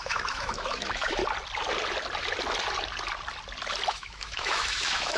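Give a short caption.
Shallow muddy water splashing and sloshing irregularly as hands and knees churn through it, groping in the mud for fish.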